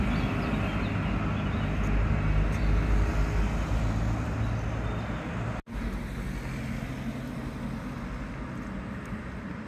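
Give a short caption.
Rubber-tyred Translohr tram running past on its guided track.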